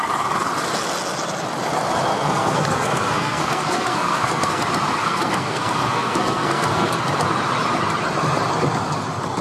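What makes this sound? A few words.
steam locomotive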